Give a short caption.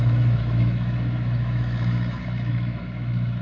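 John Deere 2040 tractor's four-cylinder diesel engine running under load as it pulls a loaded two-axle trailer past.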